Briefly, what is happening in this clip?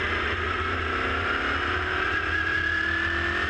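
Chevrolet V8 of an LMPC prototype race car heard from the cockpit at full throttle, rising in pitch through several quick upshifts.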